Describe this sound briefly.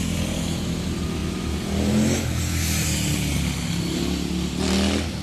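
Motor vehicles driving past on a city street, their engine note rising several times as they accelerate.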